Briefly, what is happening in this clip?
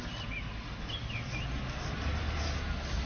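Steady low rumble of wind on the microphone, with short high chirps over it now and then.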